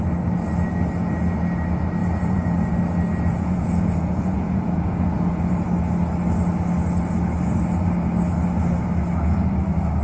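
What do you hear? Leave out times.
Diesel railbus engine running with a steady low drone as the train rolls slowly into the platform.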